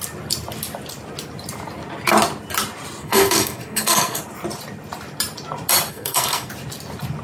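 Chopsticks and a spoon clinking and scraping against ceramic bowls and plates as food is served, a handful of separate clinks.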